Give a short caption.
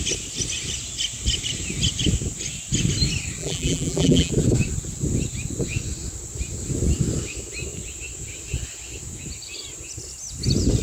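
Many small birds chirping and calling over a steady high insect drone.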